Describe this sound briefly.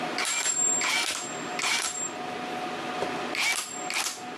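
Sharp metallic clicks and clinks of chrome-vanadium impact sockets being pushed onto and pulled off a cordless impact wrench's 1/2-inch square anvil, in quick clusters with short pauses between.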